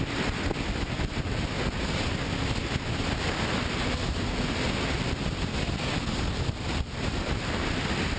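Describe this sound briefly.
Loud, steady wind noise on a motorcycle-mounted camera's microphone at freeway speed, with the sport bike's engine faintly underneath, its pitch slowly rising as it gains speed.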